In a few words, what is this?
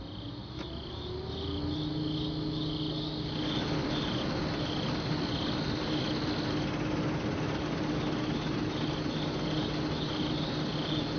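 crickets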